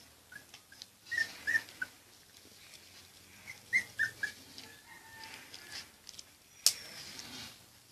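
Nursing puppies giving short, high squeaks in two little clusters, with a few sharp clicks near the end.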